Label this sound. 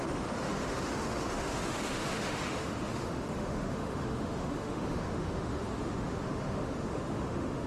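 ocean surf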